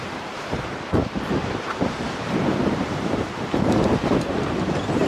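Strong wind buffeting the microphone over heavy sea surf, with the noise swelling loudest around three and a half seconds in.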